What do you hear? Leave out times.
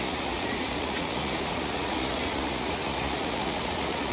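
Bharachukki waterfall on the Kaveri river in heavy flow: a loud, steady, even rush of falling water.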